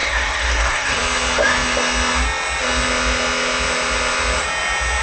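Scale radio-controlled hydraulic excavator running, its small electric pump giving a steady high whine, with a lower tone coming in twice for a second or two as the boom and bucket move.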